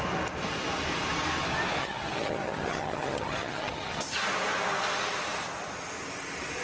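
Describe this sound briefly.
Busy amusement-park noise around a drop-tower ride.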